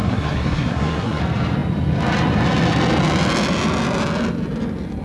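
Jet aircraft engines as a plane accelerates and passes during takeoff, a dense rushing noise that swells to its loudest about two and a half seconds in, then its higher part cuts off abruptly about a second before the end.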